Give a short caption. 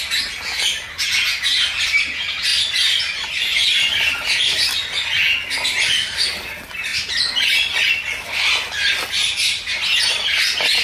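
Newborn hamster pups squeaking: a dense, continuous stream of high-pitched squeaks with no pause.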